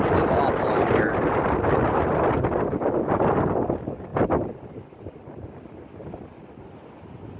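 Wind buffeting the microphone, a loud rushing noise that drops away about four and a half seconds in, leaving a quiet hiss.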